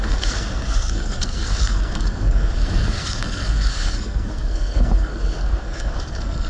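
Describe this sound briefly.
Water splashing and sloshing against a sea kayak's hull in choppy sea, with wind buffeting the microphone in a steady low rumble.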